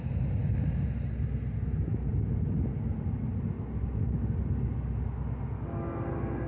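Low, pulsing rumble of an approaching freight train, growing louder about half a second in. A distant train horn starts sounding as a held chord about five and a half seconds in.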